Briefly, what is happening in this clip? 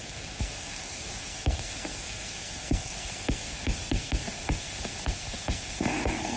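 Stylus tip tapping and clicking faintly on a tablet's glass screen during handwriting.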